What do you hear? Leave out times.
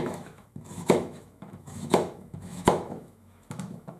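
Kitchen knife cutting peeled vegetables on a plastic cutting board: irregular knocks of the blade hitting the board.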